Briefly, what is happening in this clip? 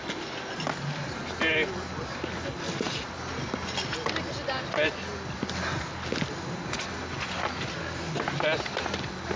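Heavy boots stepping up onto and down off a wooden pallet.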